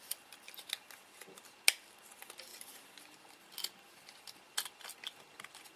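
Small plastic clicks and taps from hands handling a Hubsan X4 H107L mini quadcopter's body and fitting it back together. A sharper click about one and a half seconds in is the loudest, and a soft rustle follows near the end.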